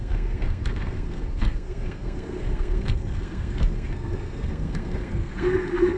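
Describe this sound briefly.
Bicycle rolling along a paved path, heard through a GoPro camera's microphone: steady wind buffeting and tyre rumble with a constant low hum.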